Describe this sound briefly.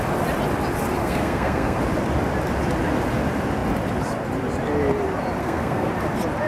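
Busy city street ambience: a steady wash of passers-by talking mixed with traffic noise.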